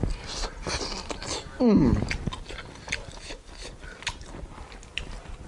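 Close-up chewing and biting on bony cooked meat, with small crunches and clicks as the meat is torn and bones are worked. About two seconds in, one short, loud vocal sound falls in pitch.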